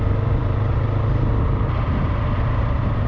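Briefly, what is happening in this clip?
A motorcycle running at a steady cruise, its engine note level.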